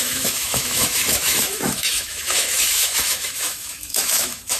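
Disposable gloves being pulled on while a thin plastic cape crinkles and rustles, with a sharp click about two seconds in and two more near the end.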